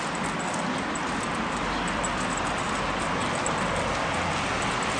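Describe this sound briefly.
Outdoor city street ambience heard while walking.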